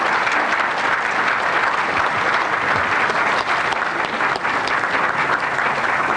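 Audience applauding: dense, steady clapping from a roomful of seated people.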